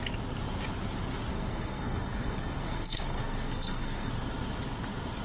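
A person chewing a mouthful of Big Mac close to the microphone. Several short, crisp crunches and wet mouth clicks come at uneven intervals over a steady low hum.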